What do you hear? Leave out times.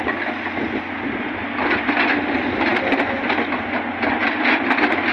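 Hydraulic rock breaker on a Tata Hitachi 210 excavator hammering into rock, over the steady hum of the excavator's engine.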